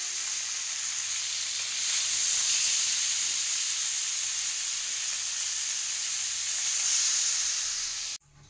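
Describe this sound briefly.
Small fish sizzling in hot oil in an aluminium kadhai, a steady frying hiss.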